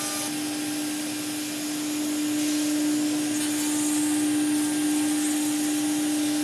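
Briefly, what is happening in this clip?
Blue Elephant 2131 ATC CNC router spindle running with a constant mid-pitched whine while the bit routs a letter groove into the board, over a steady rushing hiss of cutting.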